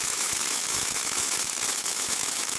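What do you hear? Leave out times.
Fireworks finale: many fountains and crackling effects going off at once in a dense, unbroken crackle.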